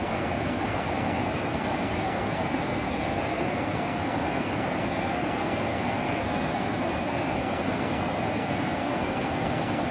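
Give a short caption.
Water pouring through the open spillway gates of the Gangrel Dam and crashing into the river below: a loud, steady rushing with no change.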